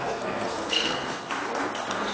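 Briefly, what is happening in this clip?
Table tennis balls clicking off paddles and tables at irregular intervals, with a few louder knocks, over steady background chatter in the hall.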